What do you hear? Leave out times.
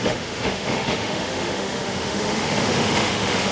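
Fire boat's engine running under way, with the steady hiss of its water cannon's spray falling on the lake.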